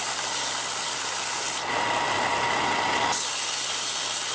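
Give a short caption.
An electric power tool grinding or sanding the steel of a cleaver blade.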